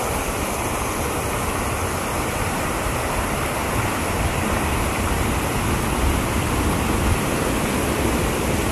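Steady rush of running water, with an uneven low rumble underneath.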